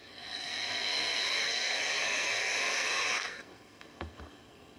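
Vape mod fired for one long draw of about three seconds: a click, then a steady hiss and sizzle of the coil and air pulled through the atomizer, cutting off sharply. A couple of faint knocks follow near the end.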